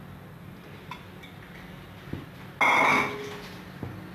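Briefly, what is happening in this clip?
A spoon clinking against the side of a pressure cooker pot several times while stirring.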